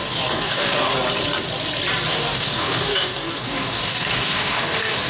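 Flour-coated chicken pieces deep-frying in hot oil in a steel wok over high heat, the oil bubbling and sizzling steadily. A few light clinks sound as a wire spider skimmer scoops the pieces out.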